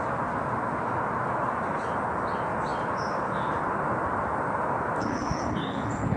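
A small bird calling in a handful of short, high chirps, scattered through the middle of the clip, over a steady distant rumble.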